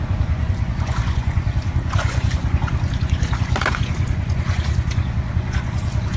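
Bare feet wading and sloshing through shallow floodwater, with a few short splashes, the loudest a little past halfway, over a steady low rumble.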